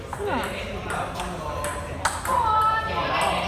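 Several people talking and exclaiming in a large room, with a few short, high-pitched pings scattered over the voices.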